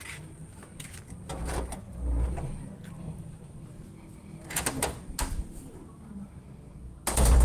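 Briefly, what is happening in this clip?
A wooden door being unlatched and opened, with a scattering of quiet clicks and knocks.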